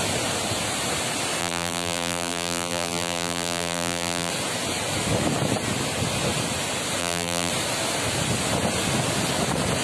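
Heavy water discharge pouring through a dam's open spillway gates and churning below them: a steady rushing noise with no breaks.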